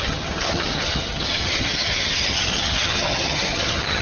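A folded piece of card pushed and scraped through wet paint on rough pavement, a steady scratchy rasp with scattered light knocks.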